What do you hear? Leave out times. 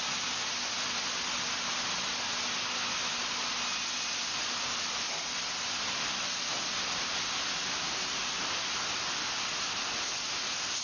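Steady, loud hiss of air being drawn through a vacuum tube lifter as its suction pads hold and lift a heavy timber beam, with a faint low hum underneath.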